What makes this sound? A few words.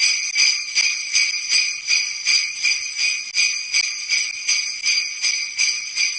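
sleigh bells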